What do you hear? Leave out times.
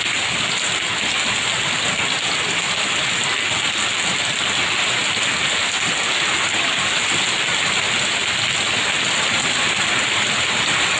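Rain falling on a sheet of standing water: a steady hiss dotted with the fine ticks of single drops.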